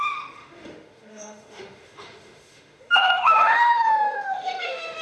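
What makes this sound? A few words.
dog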